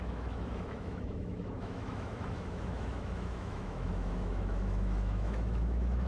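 Steady low machine hum with a rumbling noise over it, growing louder about three and a half seconds in.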